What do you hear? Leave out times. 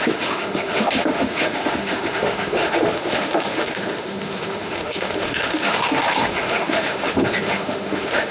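A labradoodle and a basset hound wrestling: panting and scuffling, with irregular short sharp dog noises.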